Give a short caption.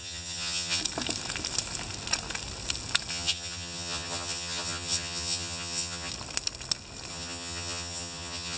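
An egg frying in a small nonstick pan on a wood-fired rocket stove, sizzling steadily with many small crackles and pops.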